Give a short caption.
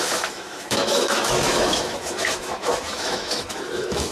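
Knocking, scraping and clattering from inside the cabinet of an air handler being worked loose for removal.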